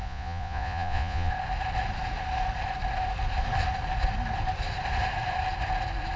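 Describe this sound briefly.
Motorcycle underway: wind rumbling on the microphone over a steady, unchanging whine.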